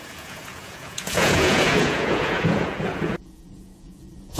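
Thunder from a close lightning strike: a sudden loud crash about a second in that lasts about two seconds, then cuts off abruptly.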